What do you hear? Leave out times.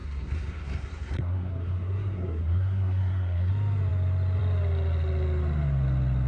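Small Komatsu crawler bulldozer's diesel engine working under load.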